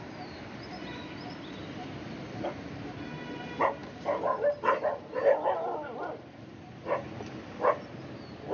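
Street dogs barking: a quick flurry of barks starting about three and a half seconds in, then single barks roughly once a second, over steady street traffic noise.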